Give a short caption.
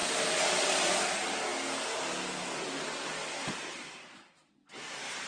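Steady whirring of an electric motor with a low hum.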